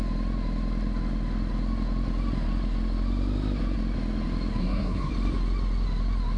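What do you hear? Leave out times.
Honda 919's inline-four motorcycle engine running at low speed.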